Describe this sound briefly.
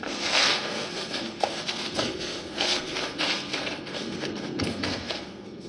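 Paintbrush scrubbing Gripper primer onto a pink foam board in runs of quick, scratchy strokes.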